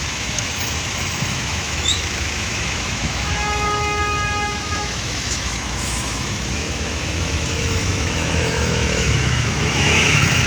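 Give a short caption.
Urban street traffic noise as a towed tram passes slowly along its rails.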